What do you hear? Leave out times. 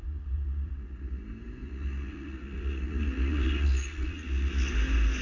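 BMW 135i's N54 twin-turbo straight-six, on an MHD stage 1 tune with a 3-inch downpipe-back straight-through exhaust, pulling away and accelerating, its pitch climbing and dropping with each gear.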